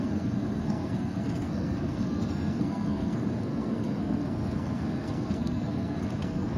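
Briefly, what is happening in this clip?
Steady cabin noise inside an Airbus A330-300 airliner on final approach: engine and airflow noise heard from a window seat beside the wing, an even low drone with hiss that does not change.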